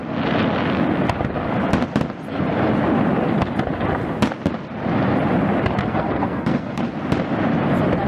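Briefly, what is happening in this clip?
Aerial fireworks display: many sharp shell bursts and bangs in quick succession over a continuous noise of overlapping explosions.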